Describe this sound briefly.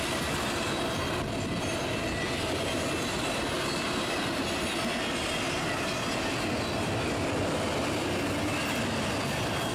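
Loaded double-stack intermodal well cars rolling past close by: a steady, loud noise of steel wheels on the rails, with thin steady high tones from the wheels running through it.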